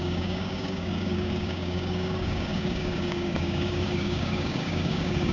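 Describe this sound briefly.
A Mitsubishi Fuso truck's diesel engine working hard as the truck climbs a slippery mud slope under a heavy load.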